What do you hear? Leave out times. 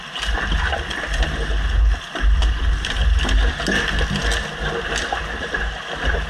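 A hemlock log dragged through a rocky creek bed, scraping, knocking on stones and splashing in two spells.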